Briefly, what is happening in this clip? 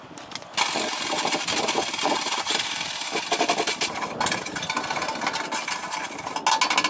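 Degreaser being sprayed onto a metal grill lid.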